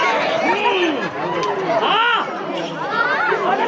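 A performer's loud theatrical voice declaiming, its pitch sweeping up and down in long arching swoops.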